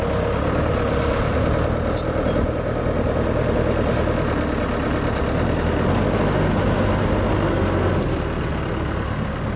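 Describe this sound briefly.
Komatsu WB140 backhoe loader's Yanmar four-cylinder turbo diesel running under load.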